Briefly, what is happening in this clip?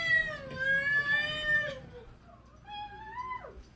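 A cat meowing in long, drawn-out calls.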